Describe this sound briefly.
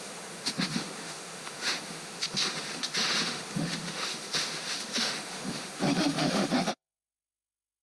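Boots crunching in snow and dry wood cracking as a dead branch is broken off a fallen tree: scattered sharp snaps.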